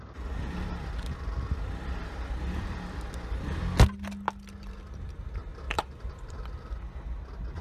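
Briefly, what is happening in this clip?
Car tyre rolling slowly over objects on pavement, with a steady low engine and tyre rumble.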